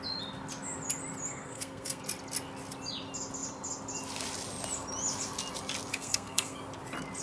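Light clicks and taps of a small nut and metal standoff being handled and threaded on a battery-pack stack, with birds chirping in the background and a steady low hum.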